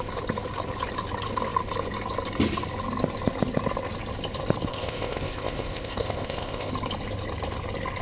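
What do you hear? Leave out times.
Water running steadily through a hydroponic setup's PVC pipes and channel, a continuous trickling flow.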